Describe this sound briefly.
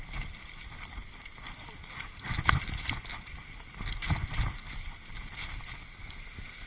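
Mountain bike riding fast down a wet, rocky forest trail, heard from a chest-mounted action camera: an uneven rumble of tyres over wet gravel and stones with splashes through puddles, wind on the microphone, and frequent clatters and knocks from the bike.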